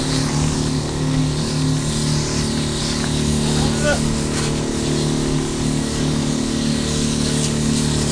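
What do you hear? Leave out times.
A motorized sprayer running steadily with an even hum, and a hiss of spray from the metal lance that swells and fades as it is swept over the chili plants.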